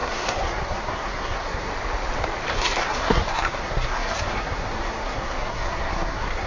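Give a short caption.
A hooked brown trout splashing at the surface near the shore.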